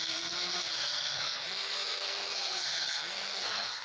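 Small electric motor of a face-cleansing brush converted into a mini sander, whirring steadily as its abrasive disc scrapes across a wooden block. There is a louder scrape near the end.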